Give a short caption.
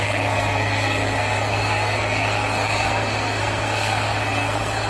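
The turbo diesel engine of an IMT 5136 Turbo tractor running under load while pulling a disc harrow.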